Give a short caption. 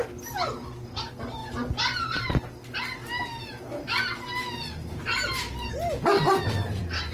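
A large pack of dogs crowded together, whining, yelping and barking over one another in a constant overlapping chorus of short calls.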